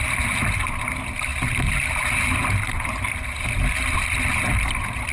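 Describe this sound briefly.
A single racing scull under way, heard from a camera fixed on its deck: water rushing along the hull, with wind on the microphone.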